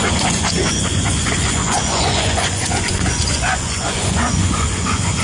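German Shepherd panting steadily, with many short, light clicks and scuffs throughout.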